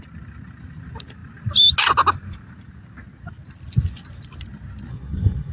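Grey francolin giving one short call about one and a half seconds in: a brief high note followed by a quick rattle of sharp notes, over a low rumble.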